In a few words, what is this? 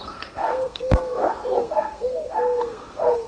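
animal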